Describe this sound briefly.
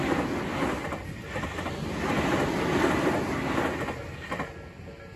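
A Tobu electric commuter train rumbling past over a level crossing.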